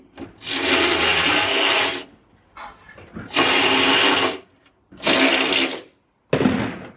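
Electric drill boring holes through the bottom of a metal military storage box, run in four bursts of about a second each with short pauses between.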